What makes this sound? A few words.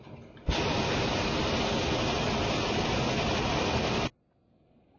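balloon burner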